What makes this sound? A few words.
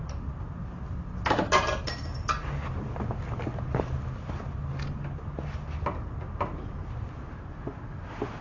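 metal clinks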